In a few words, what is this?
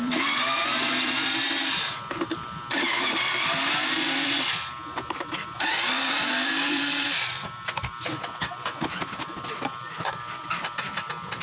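electric screwdriver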